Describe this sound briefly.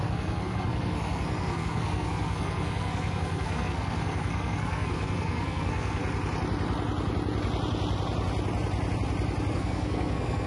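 Peanut-shell grinding mill running at full speed, driven by a small stationary engine, with a steady, loud mechanical din as the shells are ground to powder.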